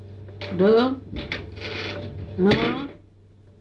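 A woman's voice slowly pronouncing single Sanskrit seed syllables of the Manipura (Nabhi) chakra, such as "Da" and "Na", one at a time with pauses, and a breathy hiss between them. A steady low electrical hum runs underneath.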